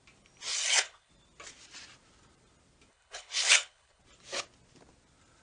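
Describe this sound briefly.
Hands handling a 26-gauge galvanized sheet-metal plate and a foam pool noodle on a wooden workbench: scattered short rubs and scrapes with pauses between.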